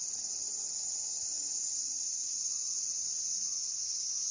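Chorus of summer cicadas: a steady, dense, high-pitched buzz.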